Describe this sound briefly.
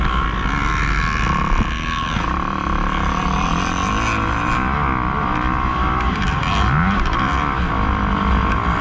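Kawasaki KX250F's four-stroke single-cylinder engine running hard on a motocross track, heard from aboard the bike, its pitch rising and falling with the throttle.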